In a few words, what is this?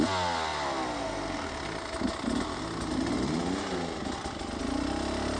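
motorcycle engine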